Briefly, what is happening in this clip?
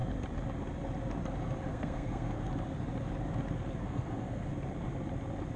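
HO scale model train rolling along the track, heard from the camera car it carries: a steady running rumble of wheels and motor on the rails, with a few light clicks.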